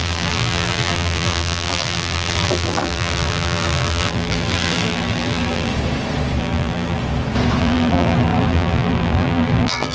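Wok cooking: food sizzling in a hot wok over a gas burner, the hiss swelling and easing as the wok is worked, over a steady low hum from the kitchen fan. A metal ladle clinks about two and a half seconds in and again near the end.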